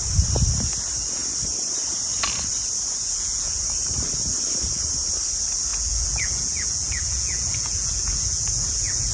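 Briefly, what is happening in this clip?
Steady high-pitched drone of insects in the trees, unbroken throughout.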